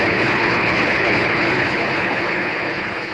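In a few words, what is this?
machine noise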